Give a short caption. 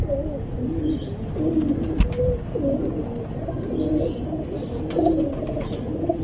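Domestic pigeons in a loft cooing, with several low, wavering coos overlapping continuously. A few faint clicks come through along with them.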